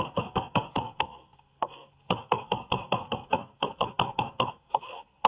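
Chef's knife chopping fresh rosemary on a plastic cutting board, in quick strokes about six a second. The strokes come in two long runs with a short pause about one and a half seconds in, then a few scattered chops near the end.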